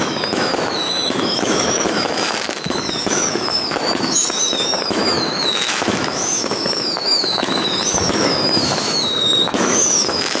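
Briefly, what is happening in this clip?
New Year's fireworks going off nonstop: a dense barrage of bangs and crackling from shells and firecrackers.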